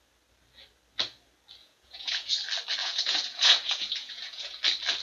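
Foil wrapper of a hockey card pack crinkling and tearing as it is opened by hand: one sharp crackle about half a second in, then dense crackling from about one and a half seconds in until just before the end.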